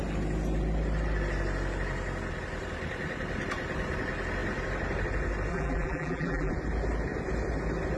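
Road noise from a moving vehicle: steady engine and tyre rumble with wind buffeting the microphone, heard through a phone held out of the side window.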